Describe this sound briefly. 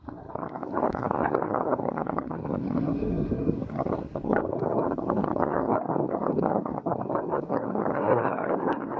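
Wind buffeting the microphone: a loud, rough rumble that gusts up and down.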